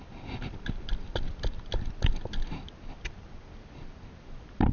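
Irregular clicks and knocks of a spinning reel and rod being handled right up against the camera, with one loud sharp knock near the end.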